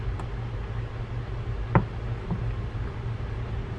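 A screwdriver turning a side-plate screw into a Penn International 12LT reel: a few faint ticks and one sharp metallic click about two seconds in, over a steady low hum.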